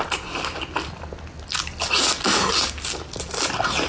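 Close-miked chewing of a fresh strawberry: irregular wet mouth clicks and bites, louder and denser in the second half.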